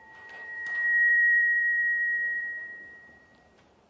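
A single high, steady whistling tone of PA microphone feedback swells up over about a second, holds, and fades away shortly before the end, with a couple of faint clicks as it begins.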